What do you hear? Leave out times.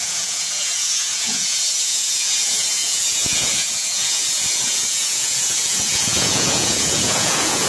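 Steam tank locomotive Austin No. 1 hissing loudly and steadily with steam escaping.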